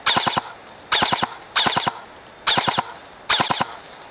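Airsoft electric rifle (AEG) firing five short bursts of three or four rapid shots each, about one burst every three-quarters of a second.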